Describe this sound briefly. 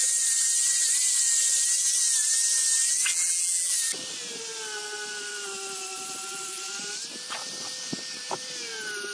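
Electric angle grinder with a fine-grit sanding disc running against a steel hammer head: a high hiss over a steady motor whine.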